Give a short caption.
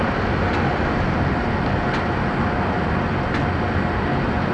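Jet aircraft engines running steadily.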